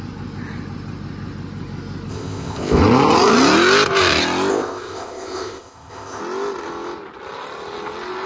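Hellcat-engined Chrysler 300's supercharged V8 idling with a low rumble, then about two and a half seconds in launching hard, spinning its rear tyres. The revs climb steeply, and the car pulls away through several upshifts, the sound fading as it goes.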